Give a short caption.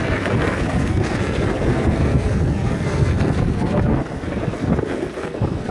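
Wind buffeting the microphone of a camera riding on a moving fat bike, with gusty surges and lulls, over the steady rolling hiss of fat tyres on a packed snow trail.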